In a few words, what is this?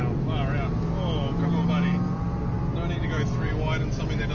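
car engine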